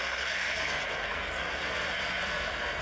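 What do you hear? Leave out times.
Diesel-electric freight locomotive R157 running slowly while hauling loaded flatcars during shunting: a steady engine drone with rolling wheel and rail noise.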